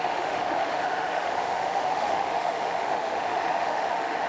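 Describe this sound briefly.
CPTM series 9000 electric train accelerating away from the platform.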